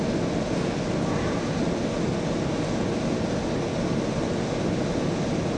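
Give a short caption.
Steady, loud rumble of railway diesel engines inside an engine shed as a green first-generation diesel multiple unit approaches slowly.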